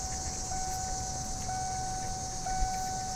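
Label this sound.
car chime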